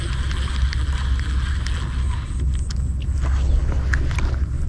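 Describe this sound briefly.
Wind rumbling on the microphone over a steady outdoor hiss.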